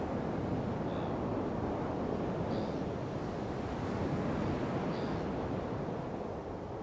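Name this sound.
ocean waves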